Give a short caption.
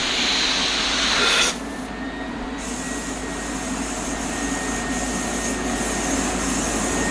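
HVLP turbine paint-spraying system running steadily, a constant rush of air through the hose and spray gun with a steady high whine.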